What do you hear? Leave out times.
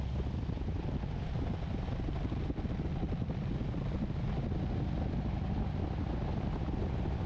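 Harley-Davidson Sportster S V-twin engine running steadily under way at cruising speed, with wind noise over the microphone.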